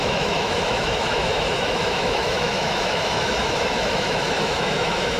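Dustless blasting nozzle firing wet crushed-glass abrasive at a painted brick wall: a loud, steady blast hiss as the media strips cement-backed masonry paint off the brick.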